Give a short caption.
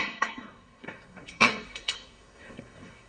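Eating utensils clinking against dishes while someone eats.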